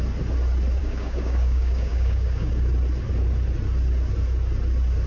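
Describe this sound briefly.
A cruise boat under way: a loud, steady low rumble of its engine mixed with wind buffeting the microphone.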